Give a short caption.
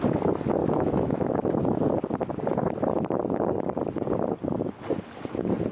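Wind buffeting the microphone in gusts over water rushing and slapping along the hull of a small sailing dinghy under way in choppy water.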